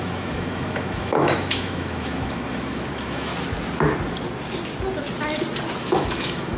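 Scattered sharp clicks and clatter of plates, utensils and crab shells being handled while eating a seafood boil. The loudest comes about a second in, with a quick run of clicks near the end.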